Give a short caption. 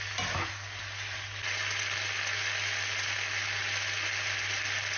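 Vegetables and chicken sizzling in a hot nonstick wok while being stir-fried with a spatula, which scrapes and knocks against the pan now and then. A steady low hum runs underneath.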